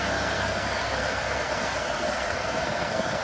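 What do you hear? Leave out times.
Caterpillar diesel engine of a 1993 Peterbilt 379 idling steadily.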